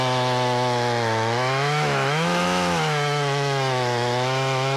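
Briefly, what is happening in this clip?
Two-stroke chainsaw sawing the back cut to fell a tree.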